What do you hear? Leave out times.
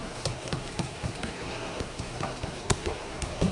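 Fingers patting and pressing oiled msemen dough thin against a glazed clay bowl: faint, irregular soft taps and pats.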